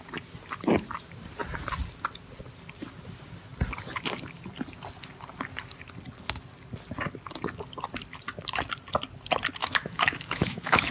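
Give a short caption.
Border collie licking and cleaning her newborn puppy.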